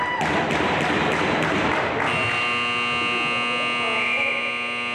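Gym scoreboard buzzer sounding: a steady, harsh horn that starts about two seconds in and holds for about three seconds.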